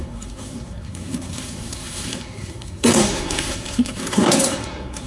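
Plastic packaging of a wiring connector kit crinkling as it is handled, with a sudden sharp rustle about halfway through and a second one about a second and a half later.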